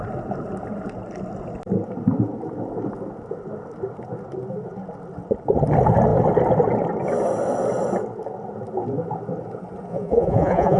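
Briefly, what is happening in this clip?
Underwater ambience: a steady watery hiss.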